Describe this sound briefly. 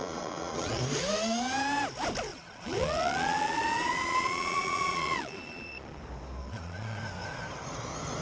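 FPV quadcopter's brushless motors and propellers whining, the pitch rising and falling with the throttle.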